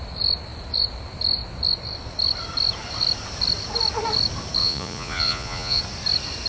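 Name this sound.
insects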